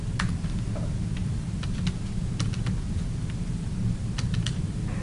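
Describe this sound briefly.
Computer keyboard keys tapped in short, irregular runs as numbers are entered into a calculator, over a low steady hum.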